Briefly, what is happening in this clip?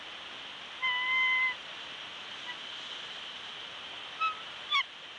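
Bald eagles calling: short, high, pitched piping notes in scattered groups of two or three, heard during the first two-thirds, over a steady hiss.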